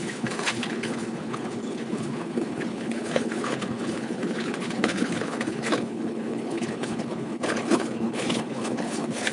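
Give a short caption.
Blister-packed Hot Wheels cards clicking and rustling in irregular taps as they are flipped through and pulled from a cardboard display. A steady low hum runs underneath.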